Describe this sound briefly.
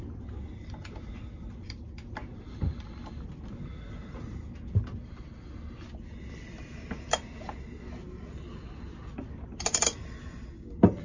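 Scattered clicks and knocks of hand tools and parts being handled on a chainsaw during a compression check.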